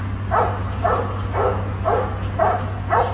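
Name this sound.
dog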